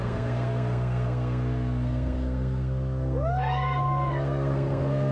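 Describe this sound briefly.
Yamaha outboard motor running at speed, pushing a small boat through the sea with water rushing and spraying past.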